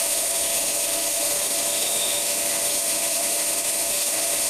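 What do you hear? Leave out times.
Small electric motor of a miniature DIY ink-making machine running steadily, a constant hum with a high hiss, while it pumps out dark blue liquid.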